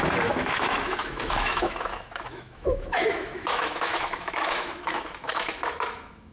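Quick clicking and plastic rattling from a broken red toy cassette recorder being handled and fiddled with; it stops about five and a half seconds in.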